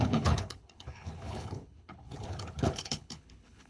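Wooden drawer being pulled open and pushed shut, sliding with a scrape and bumping. The loudest thump comes about half a second in and a sharper knock near three seconds, with the rustle of a handheld camera moving around.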